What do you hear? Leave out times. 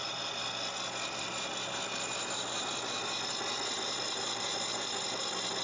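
Kearney & Trecker milling machine driving a carbide-insert face mill across a cast iron straight edge: a steady machine whine with several held tones under the noise of the cut.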